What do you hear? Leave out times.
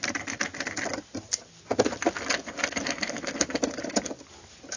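Screwdriver backing out the mounting screws of an old toggle light switch: a rapid run of small scratchy clicks.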